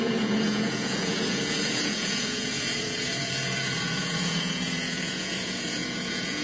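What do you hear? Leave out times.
Wood lathe running while a gouge cuts a spinning dyed wooden blank: a steady machine hum with the hiss of shavings peeling off.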